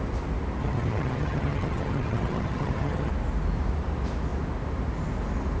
вулиця Петропавлівська, Київ, Украина - Morning in Kiev
Как просыпается спальный район столицы Украины